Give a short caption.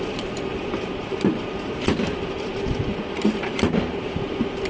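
Dent puller machine working on a car's steel quarter panel: a steady hum with a series of irregular sharp snaps as the puller's gun is applied to the welded pull tabs.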